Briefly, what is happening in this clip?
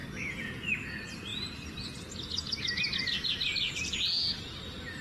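Songbirds singing faintly.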